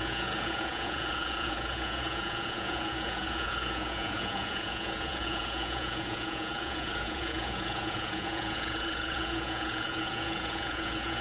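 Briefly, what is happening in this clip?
Handheld electric core drill running steadily under load, its diamond core bit dry-cutting granite with a continuous whine, together with the hiss of an air blow gun clearing the stone dust.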